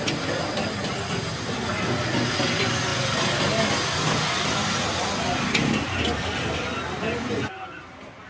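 Steady, noisy din of a busy street food stall with people talking over it; it cuts off abruptly near the end.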